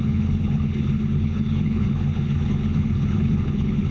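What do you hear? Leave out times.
Motorcycle engine running steadily at highway cruising speed, a constant low drone with no change in pitch.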